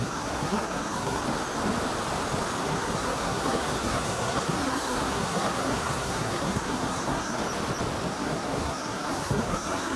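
Loud, steady wind rush over the onboard camera microphone of an AXN foam RC plane in flight, with a faint high, wavering whine from its electric motor and propeller.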